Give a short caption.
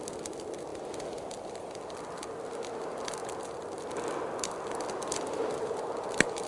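Wood fire crackling and popping over a steady rush of wind that swells and eases.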